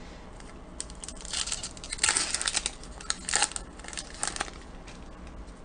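An Upper Deck hockey card pack's foil wrapper being torn open and crinkled by hand, in bursts of rustling that are loudest in the middle and thin out near the end.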